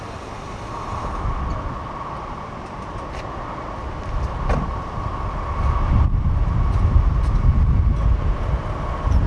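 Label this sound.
diesel train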